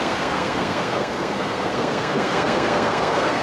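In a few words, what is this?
river water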